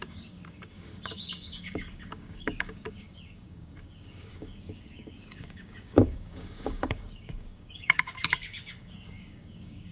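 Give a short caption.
Small birds chirping in the background, with a few sharp knocks and clicks as a Crosman 761XL multi-pump air rifle is handled and turned over on the work mat.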